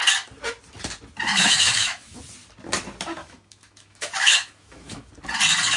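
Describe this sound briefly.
Packing tape being run off a hand-held tape gun onto a cardboard box.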